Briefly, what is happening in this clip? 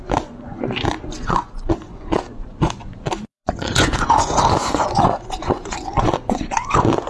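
A person biting and chewing chunks of ice close to the microphone.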